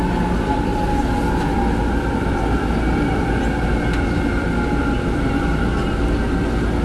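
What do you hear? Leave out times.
MRT Line 3 train running: a steady low rumble with a whine that falls slowly in pitch.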